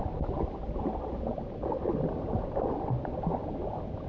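Sea water sloshing and gurgling against the rocks at the water's edge, with two sharp knocks near the start.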